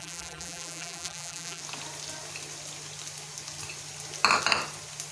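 Minced meat (keema) frying in oil in a pan on a gas flame: a steady sizzle with small scattered crackles. A short clatter about four and a half seconds in.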